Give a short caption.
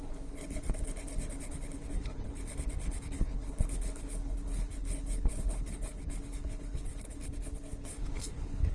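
A Faber-Castell Polychromos coloured pencil scratching on paper in quick repeated shading strokes, with a steady low hum beneath.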